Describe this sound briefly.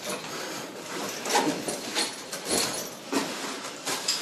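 Irregular rustling, crinkling and knocking of airway equipment being handled and unpacked: plastic packaging and hard plastic gear, with a few sharper clacks.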